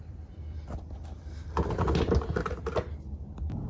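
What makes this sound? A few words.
clatter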